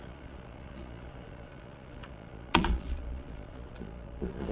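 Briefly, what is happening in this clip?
Computer mouse and desk clicks.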